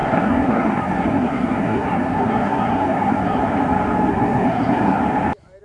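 Freight train running along the track: a loud, steady, dense rumble with faint steady tones through it. It starts suddenly and cuts off abruptly about five and a half seconds in.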